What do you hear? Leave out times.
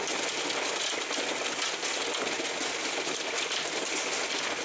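Hailstones pelting down on a corrugated roof and garden.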